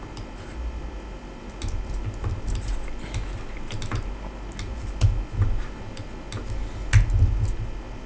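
Typing on a computer keyboard: irregular bursts of keystrokes, the loudest one about seven seconds in.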